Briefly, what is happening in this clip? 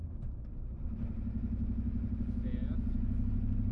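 1988 Ford F-250's 7.3-litre IDI V8 diesel, warmed up, pulling through a 0-60 run, heard inside the cab. The engine note climbs, drops at each of three gear changes, and climbs again.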